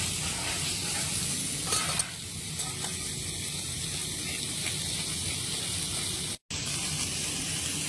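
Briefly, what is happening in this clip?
Beef steaks sizzling on a hot flat steel griddle: a steady, hissing sizzle.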